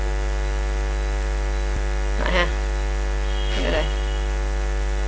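Steady electrical mains hum in the recording, a low drone with a ladder of steady overtones and a faint high whine, with a faint tick about every two seconds.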